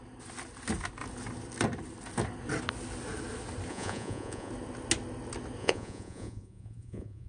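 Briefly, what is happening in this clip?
Irregular clicks and knocks of hands working the power connection behind a BTECH RPT50 repeater to switch it off for a reboot.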